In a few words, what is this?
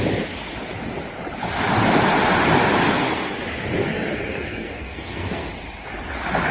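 ocean waves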